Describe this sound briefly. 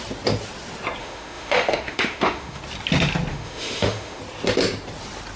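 Scattered clicks and knocks of plastic parts being handled: the clear lid fitted onto a blade coffee grinder and a mini blender's cup lid taken off and set down.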